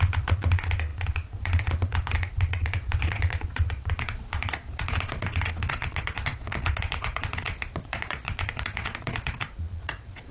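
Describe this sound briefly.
Aula F75 mechanical keyboard with Leobog Reaper linear switches and Cherry-profile keycaps being typed on quickly.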